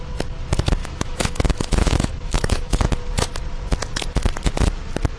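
Heavy rain pelting a vehicle's windshield and roof, picked up by a dashcam inside: a dense, irregular crackle of drops hitting.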